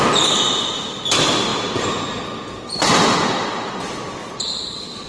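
Badminton rackets striking a shuttlecock in a doubles rally: four sharp hits about one and a half to two seconds apart, plus a lighter one near the end. Each hit echoes in the hall.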